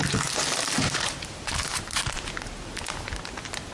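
Plastic wrapping crinkling as packaged items are handled and a notepad in a clear plastic sleeve is lifted out. A dense burst of crackling comes in the first second, then scattered crackles.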